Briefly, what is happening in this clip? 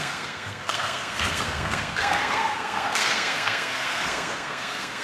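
Live ice hockey play: several sharp knocks of puck, sticks and bodies against the boards, spread over the whole stretch, over the scrape of skates on the ice, with voices calling out.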